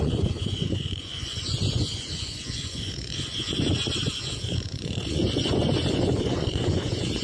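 Wind buffeting the microphone over the mechanical whirr of a spinning reel being worked while an angler plays a hooked carp.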